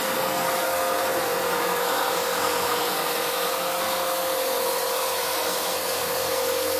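Diesel engine of an Ingersoll Rand 250 CFM towable air compressor running steadily, heard close up with the engine cover open, with a steady whine through the engine noise.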